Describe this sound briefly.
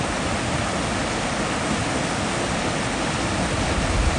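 Shallow stream rapids rushing steadily over rocks, an even hiss of white water.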